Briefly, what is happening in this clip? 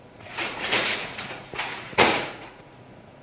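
A cat's paws kneading a plush toy: soft rustling and scratching of paws and claws on the furry fabric in a few short bursts.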